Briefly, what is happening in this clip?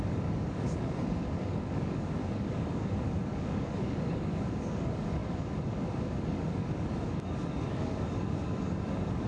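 Steady cabin noise inside an Airbus A320-214 in flight: a constant low rush of airflow and engine hum, with a few faint steady tones over it.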